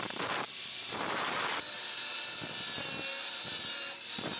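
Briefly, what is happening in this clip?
Harbor Freight Bauer 4.5-inch, 8-amp, 11,000 RPM angle grinder with an abrasive wheel cutting and grinding into thick steel, roughly 5/16 inch. The motor and wheel make a continuous high whine whose pitch wavers as the wheel bites into the metal.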